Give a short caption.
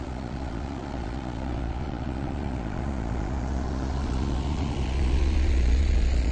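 Heavy semi-trailer truck with a flatbed trailer approaching and passing close by.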